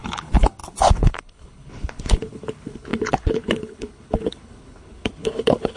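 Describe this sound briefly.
Irregular crunching footsteps and scrapes on a debris-strewn floor.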